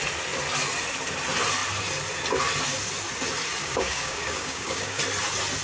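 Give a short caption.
Thick mashed-vegetable pav bhaji sizzling gently in a kadai while a wooden spatula stirs and scrapes through it, with a few sharp taps of the spatula against the pan.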